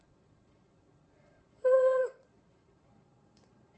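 A short, high, steady vocal 'ooh' or hum from a person, lasting about half a second midway, otherwise only faint handling noise.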